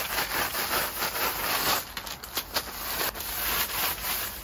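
A cloth rubbed across a tent's floor sheet in repeated wiping strokes, with a few short knocks in the second half.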